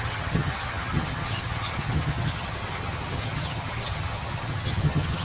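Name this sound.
insects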